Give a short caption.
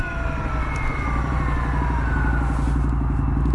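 Steady low motorcycle engine rumble throughout.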